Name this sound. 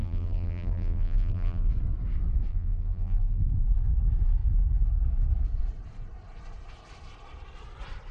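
model jet turbine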